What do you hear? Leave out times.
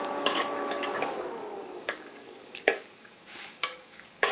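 Steel spoon stirring dalma, a thick lentil-and-vegetable stew, in a metal pot.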